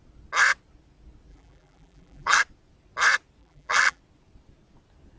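Recorded duck quacking in short sharp calls: two quacks, a pause of about two seconds, then three more in quick succession.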